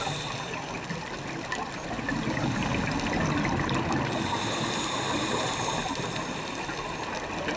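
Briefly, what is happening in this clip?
Scuba breathing through a regulator heard from underwater.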